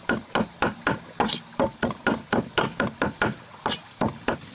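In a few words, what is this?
knife chopping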